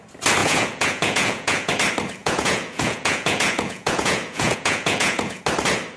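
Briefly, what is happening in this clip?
Diwali firecrackers going off in a rapid series of sharp bangs.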